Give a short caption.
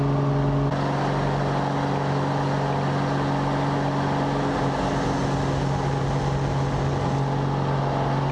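Slick 540 aerobatic aircraft's Lycoming six-cylinder engine and propeller, heard inside the cockpit.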